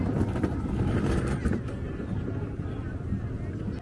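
Steady low rumble of a vehicle engine moving slowly past close by, with crowd voices mixed in.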